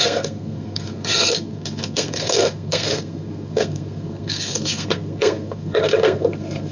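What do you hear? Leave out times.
Pencils and small drawing tools being handled and set down on a wooden tabletop: scattered light clicks, taps and brief rustles.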